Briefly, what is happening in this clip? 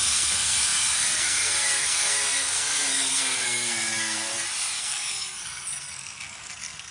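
Cordless angle grinder with a cut-off disc cutting through fiberglass bus siding, its motor pitch dipping and rising as the disc bites.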